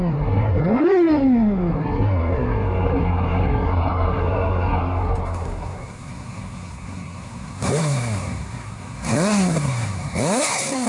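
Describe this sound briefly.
Yamaha FZ8's inline-four engine blipped repeatedly while stationary through its quiet stock exhaust: a dozen or so quick throttle blips, each a short rise in revs that falls back to idle.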